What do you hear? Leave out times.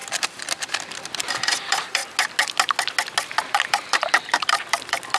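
A spoon beating raw eggs and spices in a hammered steel bowl.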